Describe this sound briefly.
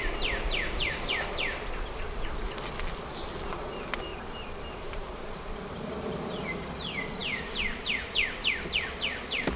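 Honeybees humming over an open hive.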